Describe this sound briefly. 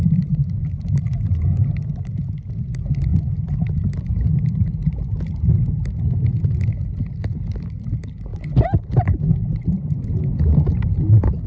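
Water rushing and sloshing against a camera held underwater, heard as a loud, muffled low rumble with scattered small clicks.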